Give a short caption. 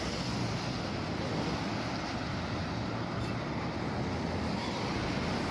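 Steady road traffic noise heard from a vehicle driving along a busy highway: an even rush of tyres and engines with no distinct events.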